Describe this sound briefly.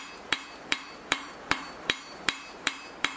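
Hand hammer striking hot mild steel on an anvil.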